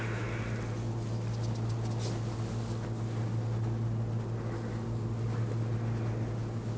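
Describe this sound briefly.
A steady low mechanical hum with a faint hiss over it, unchanging throughout.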